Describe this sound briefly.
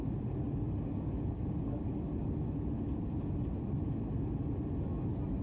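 Cabin noise of an Airbus A319-111 on final approach: the CFM56 engines running at approach thrust and the rush of air past the fuselage make a steady roar with a steady hum, heard from a window seat beside the engine.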